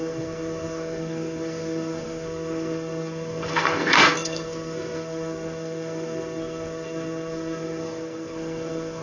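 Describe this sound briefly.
Steady electrical hum made of several even tones.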